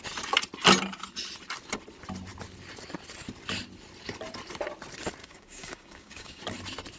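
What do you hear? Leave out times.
Irregular metallic clinks and knocks of an Allen key and hand tools against a wood lathe's headstock and spindle, with rag wiping and rubbing over the greasy metal.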